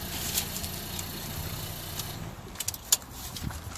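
Steady low hum of a car engine running, with a few faint clicks near the end.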